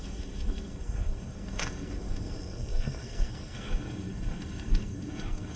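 Footsteps of a player walking briskly over grass, with the worn gear jostling at each step. There is a single sharp click about one and a half seconds in.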